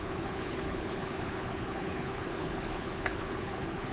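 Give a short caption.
Steady background hum and hiss with a constant low tone.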